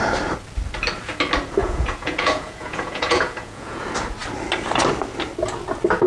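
Scattered light metallic clicks and clinks of hand tools and a fastener as the last loose bolt is worked free on a BMW M54 engine being pulled from the car.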